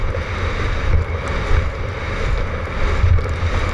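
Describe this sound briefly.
Wind buffeting the microphone of a camera worn by a downhill skier, with a steady hiss of skis sliding over packed, groomed snow. The low rumble surges and drops in gusts as the skier's speed changes.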